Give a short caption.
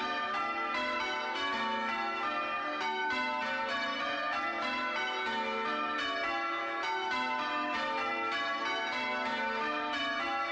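The front six bells of a church ring being change rung, heard at close range inside the bell chamber. The bells swing full-circle on their wheels and sound a rapid, even, unbroken stream of loud overlapping strikes.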